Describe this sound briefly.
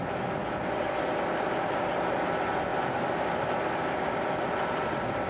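Diesel railcar engine idling during a station stop, heard from inside the passenger cabin: a steady hum with several held tones.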